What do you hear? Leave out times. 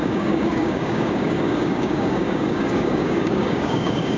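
Steady cabin noise of a Boeing 707 in flight, engine and airflow rumble heard from a window seat over the wing, on descent with the flaps extended.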